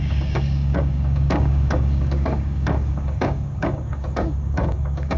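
Spring seesaw creaking and clicking about twice a second as it rocks up and down, some strokes with a short squeak, over a steady low hum.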